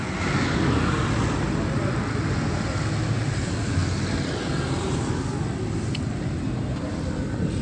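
Road traffic noise: a steady engine rumble with tyre hiss from vehicles on the highway, swelling about half a second in.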